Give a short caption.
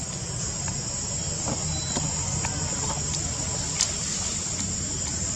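Steady high-pitched insect drone, like crickets, over a low steady rumble, with a few sharp clicks scattered through.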